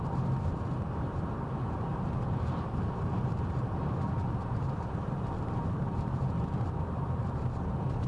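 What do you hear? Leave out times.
Steady in-cabin drone of a 2011 MG6 1.8 turbo petrol car cruising, with a straight-through exhaust: low engine, exhaust and tyre rumble at an even pace.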